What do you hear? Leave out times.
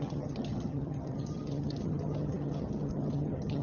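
Light rain with scattered drops ticking.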